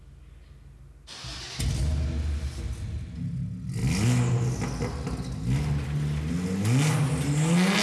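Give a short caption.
BMW 1 Series M Coupé's twin-turbo 3.0-litre straight-six through an Akrapovič Evolution exhaust with downpipes. After a low hum.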